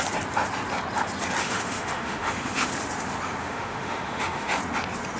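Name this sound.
dog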